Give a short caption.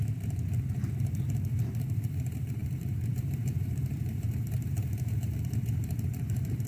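Dirt-track stock cars racing, their engines running loud and steady under throttle as the pack circles the track.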